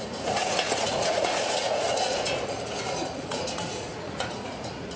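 Metal cans and small tin pots hung on a costume, struck and jostled with thin sticks: irregular metallic clinks and clanks.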